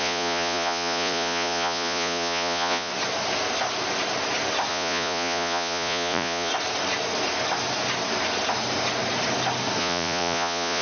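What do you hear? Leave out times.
Model 820 envelope-making machine running: a steady, dense mechanical clatter of many fast, closely spaced ticks over a continuous whirr.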